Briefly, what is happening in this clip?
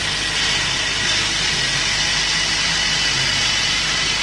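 CO2 laser engraver running.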